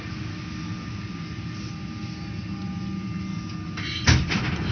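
Rubber-tyred NS-93 metro train heard from inside the car as it creeps to a stop at a platform: a steady low running rumble with a faint thin motor whine. About four seconds in there is one sudden loud thump, with a few short rattles after it.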